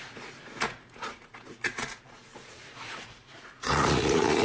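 A cardboard book mailer is handled with light rustles and taps. Then comes a loud tear lasting about a second near the end as the mailer's tear strip is ripped open.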